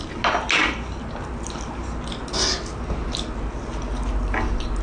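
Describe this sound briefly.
Close-miked chewing and mouth sounds of a person eating soft food.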